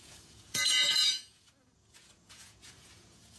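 A sudden loud metallic clatter with ringing about half a second in, lasting about half a second, from loose steel mower-blade hardware being handled, with fainter clinks afterwards.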